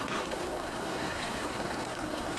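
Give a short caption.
A lemon being zested on a small flat metal grater.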